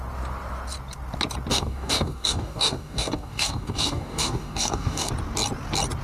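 Socket ratchet wrench clicking steadily, about four clicks a second, as it runs the retaining nut down onto the boat steering wheel's hub; the clicking starts about half a second in.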